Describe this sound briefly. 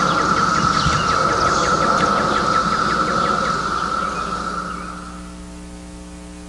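Chorus of 17-year periodical cicadas.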